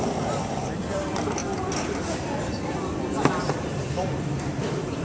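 Indistinct chatter of many people talking at once at café tables, a steady background babble. Two sharp clicks a little after three seconds in.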